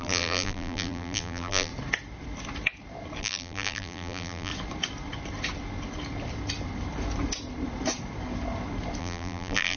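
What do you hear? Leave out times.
Close-up eating sounds of spicy braised carp: chewing with many short, wet mouth clicks, and now and then chopsticks tapping on a bowl or plate.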